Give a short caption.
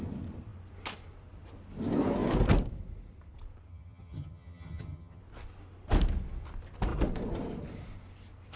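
Rustling and handling noise with a series of irregular thunks and knocks.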